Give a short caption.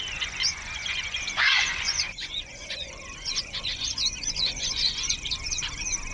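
A busy chorus of wetland birds calling, many overlapping chirps and whistles.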